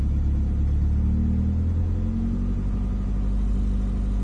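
Classic Mini's swapped engine running at about a thousand rpm, a steady low rumble whose speed picks up a little about two seconds in.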